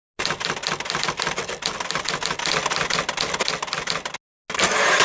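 Rapid typing clicks, about five a second, lasting some four seconds. After a short pause comes a brief sliding rasp with one last click.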